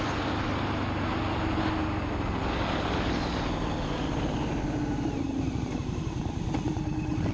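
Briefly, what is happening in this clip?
2018 Indian Scout Bobber's 1133 cc V-twin with a stage 1 exhaust, running under way.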